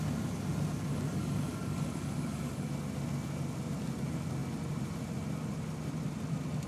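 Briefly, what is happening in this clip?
Mooney M20F's four-cylinder Lycoming engine and propeller running at idle, heard inside the cockpit during the landing rollout and slowly getting quieter.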